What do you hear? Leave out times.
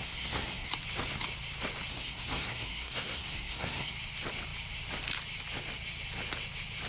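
A steady, high-pitched chorus of insects chirring.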